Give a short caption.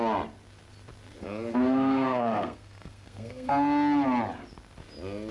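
A cow mooing.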